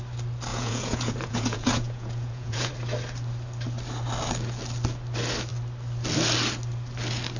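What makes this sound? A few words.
cardboard box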